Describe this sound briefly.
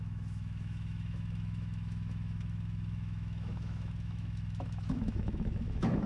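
Small engine of lawn equipment running steadily at a constant speed.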